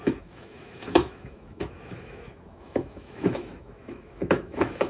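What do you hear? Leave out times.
Scissors clicking in a series of short snips at a flexible LED light strip that resists being cut, with scattered taps and knocks from handling the plastic bin.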